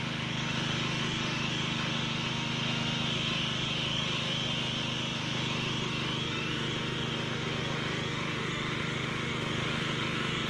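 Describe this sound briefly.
A water pump's engine running steadily with an even, unchanging hum, feeding water down the hose into a hand-turned well-boring pipe.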